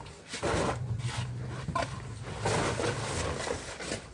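Mason's trowel scraping mortar and a stone being set into it: a few short, rough scrapes and rubs.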